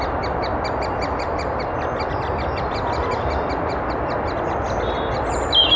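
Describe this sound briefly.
Great spotted woodpecker chicks calling from inside the nest hole, a fine, rapid high chatter, with a few louder bird calls over it.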